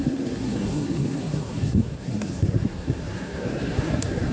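A low, uneven engine rumble with a steady hum during the first second.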